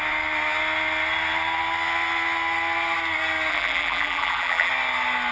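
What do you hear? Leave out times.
Honda CBR1000RR inline-four engine breathing through a full Akrapovic exhaust, running at speed with its revs rising and falling in slow, smooth swells.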